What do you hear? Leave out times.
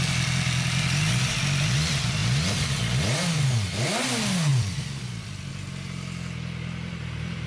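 BMW S1000XR's inline-four engine idling steadily.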